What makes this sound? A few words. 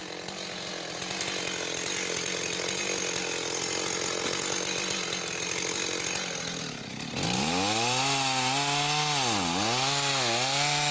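chainsaw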